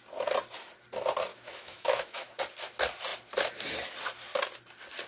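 Diamond painting canvas and its paper backing sheets being shifted and slid over cardboard and a frame on a tabletop: a string of short rustles and scrapes, about two a second.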